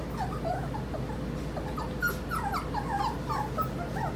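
Four-week-old puppies whimpering and yipping: a quick string of short, high, squeaky calls, thinning out near the end.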